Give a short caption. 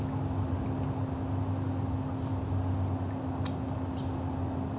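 Backyard ambience: a steady low hum under faint, regular high-pitched insect chirping.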